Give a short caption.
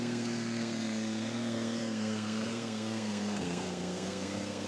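Pulling vehicles' engines at full throttle under load. First a pulling truck's engine revs in a choppy, uneven way.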